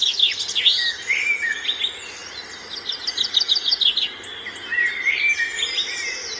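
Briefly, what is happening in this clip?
Birds singing and calling.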